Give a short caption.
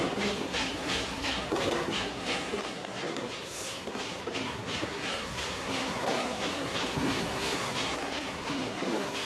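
A string of firecrackers going off in rapid succession.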